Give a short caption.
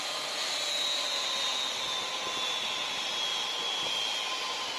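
Jet airliner's turbofan engines, a loud rushing roar with high whines that fall slowly in pitch as the sound gradually fades.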